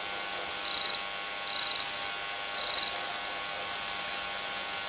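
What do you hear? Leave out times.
Night insects, cricket-like, chirping.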